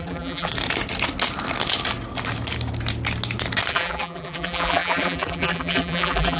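Foil wrapper of a Panini Diamond Kings baseball card pack being torn open and crinkled by hand: a dense run of sharp crackles, loudest about four and a half seconds in.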